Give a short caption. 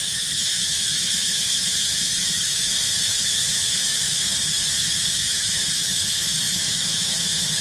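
Steady, high-pitched insect chorus, a continuous shrill drone that holds level without a break.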